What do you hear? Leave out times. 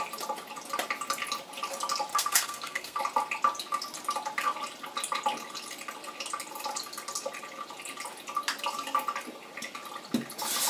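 Tap water running in a thin stream into a stainless steel sink.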